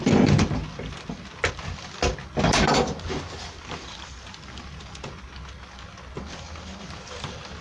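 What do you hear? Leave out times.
Clamps being handled on a workbench while a band clamp's strap is wrapped around a bent-plywood form.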